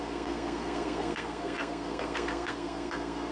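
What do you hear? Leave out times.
A dozen or so light, sharp clicks and taps at irregular intervals as a USB cable's plug is handled and fitted into a USB hub's port, over a steady low hum.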